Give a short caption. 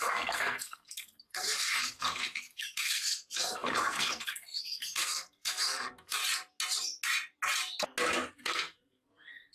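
A metal ladle stirring thin curry gravy in a metal pot: repeated sloshing swishes, with a few sharp clinks of the ladle against the pot.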